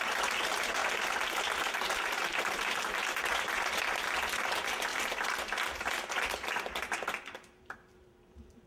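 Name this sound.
crowd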